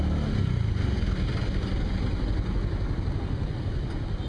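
Kawasaki cruiser motorcycle engine running under the rider, its revs easing off in the first second and then settling into a steady low rumble as the bike rolls on.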